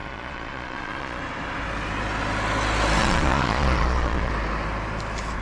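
A motor vehicle running close by. Its noise swells to a peak about midway and then eases a little, over a steady low engine rumble that sets in about one and a half seconds in.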